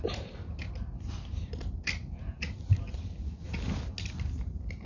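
Scattered sharp plastic clicks and knocks as hands work the battery compartment on the back of a battery-powered dancing Minion toy, closing it after the batteries are shown. The loudest knock comes about three seconds in.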